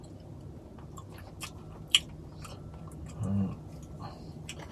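Close-up chewing of a mouthful of pad thai rice noodles, with a few sharp clicks and a short low hum about three and a half seconds in.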